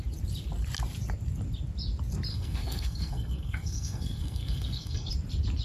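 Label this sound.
pearls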